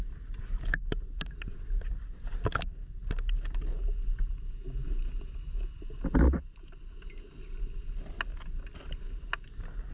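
Water sloshing around an action camera held at and just below the surface, under a steady low rumble with scattered sharp clicks and knocks, and one louder burst about six seconds in.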